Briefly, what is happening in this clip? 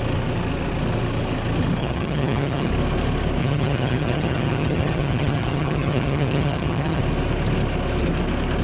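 Small compact farm tractor's engine running steadily as it is driven through tall grass.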